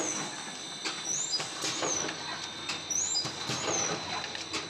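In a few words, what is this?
packing machine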